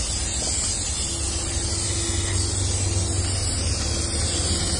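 Aerosol can of Flex Seal rubber sealant spraying in a steady, continuous hiss.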